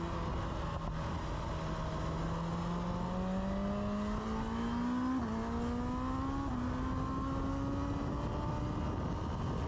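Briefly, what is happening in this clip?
2023 BMW S1000RR's inline-four engine heard onboard at full track pace, with rushing wind noise throughout.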